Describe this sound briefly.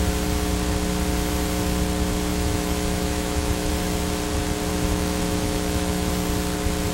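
Steady electrical mains hum with a faint hiss, unchanging throughout; no motorcycle engines are heard.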